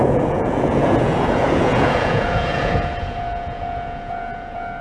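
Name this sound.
level crossing alarm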